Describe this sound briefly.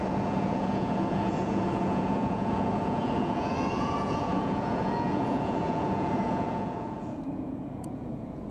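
E8 series Shinkansen train pulling out of a station: loud running noise with a steady two-note motor whine and a few brief gliding higher tones.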